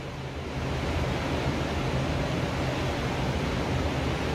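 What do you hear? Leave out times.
Steady rushing air in an automotive paint spray booth, with a low hum under it, while the spray gun is worked.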